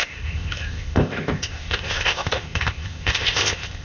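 Toiletries being rummaged through in a shopping cart: plastic bottles and packaging knocking and crinkling in quick, irregular clicks, over a steady low hum.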